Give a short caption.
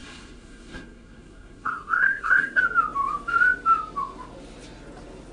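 A man whistling a wavering tune in two phrases.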